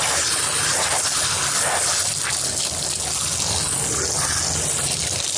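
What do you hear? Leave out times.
Jet of water spraying onto a soaked rug, splashing steadily.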